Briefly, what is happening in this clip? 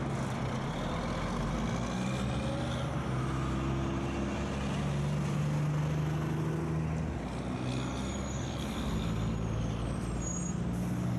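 Heavy diesel logging trucks driving past on the road, their engine notes repeatedly rising and dropping as they pull away and change gear, over steady traffic noise.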